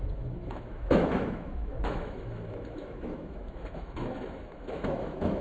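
Heavy thunderstorm: steady rain noise under a low rumble, broken by a series of thuds about a second apart, the loudest about a second in.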